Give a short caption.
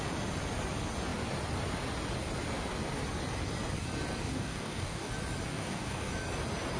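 Handheld electric marble cutter running at full speed, its diamond disc grinding through a Kota stone slab with a loud, steady, gritty noise.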